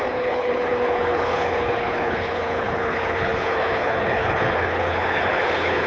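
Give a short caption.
Santa Fe diesel locomotives leading a freight train make a steady engine drone that grows louder as they approach.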